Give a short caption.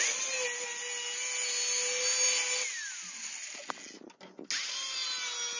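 DeWalt angle grinder with a cut-off wheel cutting through a rusted sheet-steel car floor pan: a steady motor whine whose pitch sags and wavers as the wheel bites into the metal.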